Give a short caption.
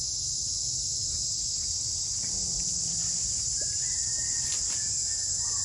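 Steady high-pitched drone of insects, such as cicadas or crickets, with a few faint bird calls that come and go.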